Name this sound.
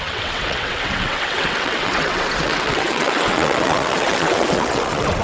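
stream riffle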